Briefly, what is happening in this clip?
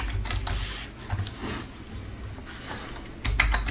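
Typing on a computer keyboard: irregular runs of keystrokes with short pauses, as an address and phone number are entered into form fields.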